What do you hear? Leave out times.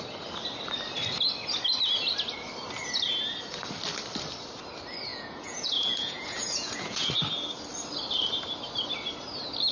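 Woodland birdsong of many short chirps, with about five sharp cracks of dry sticks being snapped and the rustle of twigs being handled and stacked into a fire lay.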